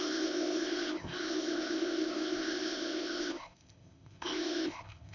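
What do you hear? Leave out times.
Pressure washer running in bursts as the spray trigger is squeezed and released: a steady motor-and-pump hum with the hiss of the water jet on a smoker's steel chamber.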